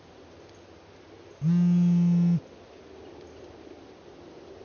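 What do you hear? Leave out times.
A mobile phone vibrating.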